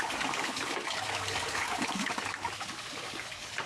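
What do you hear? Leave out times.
Muscovy duck cooking in a lidded wok over a charcoal fire, a dense sizzling, crackling hiss.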